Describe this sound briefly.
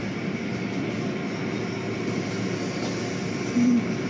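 Car wash equipment running: a steady rushing noise.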